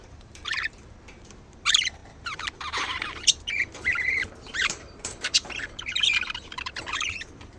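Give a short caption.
Budgerigars chattering.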